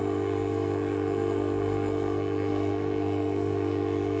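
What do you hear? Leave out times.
Hot air rework gun running steadily, its blower making a constant hum with a strong low tone, as it heats the LED backlight driver chip on a laptop screen's LED strip board.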